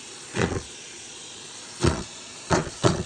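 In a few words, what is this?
vacuum cleaner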